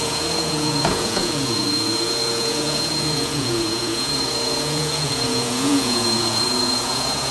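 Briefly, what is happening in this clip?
Bagless upright vacuum cleaner running steadily as it is pushed back and forth over carpet, with a thin, steady high whine above the motor's drone.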